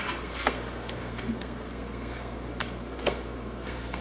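A pause in speech holding a steady low hum and a handful of sharp, irregular clicks, the loudest about three and a quarter seconds in.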